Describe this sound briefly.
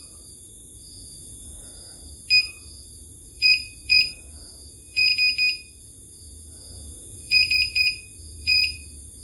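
Key-press beeps from a CNY portable embroidery machine's control panel as its buttons are pressed to scroll the design file list. The beeps are short and high, some single and some in quick runs of three to five.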